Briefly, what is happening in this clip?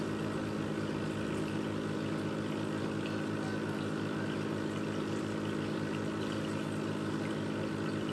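Aquarium filter pump humming steadily, with water trickling and splashing into the tank.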